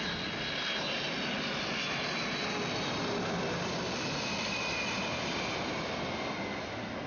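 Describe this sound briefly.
Boeing 767-300ER twin-turbofan jetliner on final approach, passing close: a steady jet engine rumble with a wavering high fan whine.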